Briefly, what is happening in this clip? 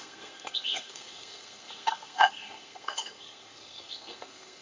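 Small birds chirping in short, repeated phrases throughout. Over them come a few sharp clinks of metal camping cookware being set down and handled on rock.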